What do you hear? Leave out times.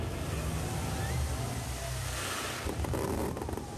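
Aerial fireworks display at its finale.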